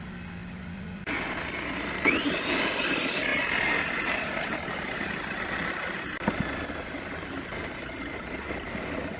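Steady machine noise that cuts in suddenly about a second in, over a low electrical hum, with a brief whine sweeping up and down about a second later.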